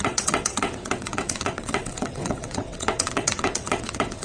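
Metal spoon stirring milk in a drinking glass, clinking rapidly against the glass wall, several clicks a second, as sugar and instant yeast are dissolved in the warm milk.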